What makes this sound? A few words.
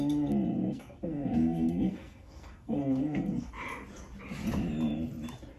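dog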